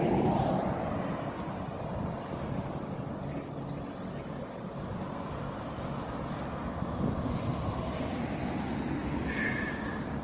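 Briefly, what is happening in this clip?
Roadside traffic.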